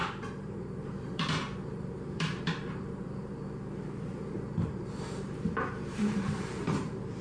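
Metal utensils clinking and knocking against an aluminium sheet pan as a slice of frozen ice cream cake is lifted off it onto a plate: about eight sharp, irregularly spaced knocks, with a short scrape about six seconds in.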